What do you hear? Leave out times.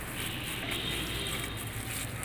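Chicken shami kababs shallow-frying in hot oil in a pan, a steady sizzle.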